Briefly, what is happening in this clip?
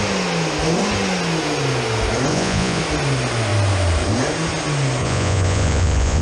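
Ford Focus ST170's two-litre four-cylinder, breathing through individual throttle bodies and a custom 2.5-inch exhaust, on a full-throttle rolling-road power run.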